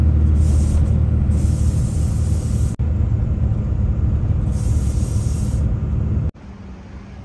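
Heavy goods trucks' diesel engines running close by in slow traffic: a loud, steady low drone, broken by three short hisses. About two-thirds of the way in it drops to a quieter engine drone.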